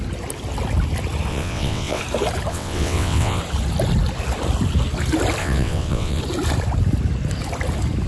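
Wind buffeting the microphone, with small wind-driven waves lapping at the shallow water's edge.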